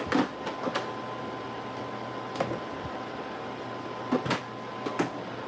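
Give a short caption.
A scattering of short knocks and clicks from things being handled and set down.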